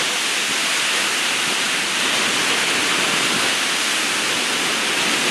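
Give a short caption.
Ocean surf breaking on a beach: a steady wash of noise that swells slightly now and then.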